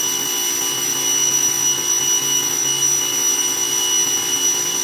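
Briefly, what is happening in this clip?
Greenworks pressure washer running steadily as it sprays: a constant motor-and-pump whine with several high, unchanging tones over the hiss of the water jet.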